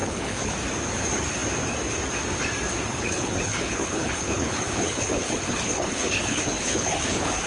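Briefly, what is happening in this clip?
Team of six harnessed draft horses pulling a wagon at a trot on an arena's dirt floor: a steady, dense clatter of hoofbeats, rattling harness and wagon wheels. A steady high-pitched whine runs underneath.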